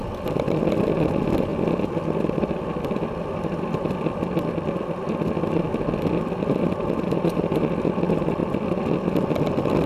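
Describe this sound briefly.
Wind rushing over the microphone of a camera mounted on a road bike at racing speed, mixed with tyre and road noise and scattered sharp knocks and rattles from the bike and mount over the road surface.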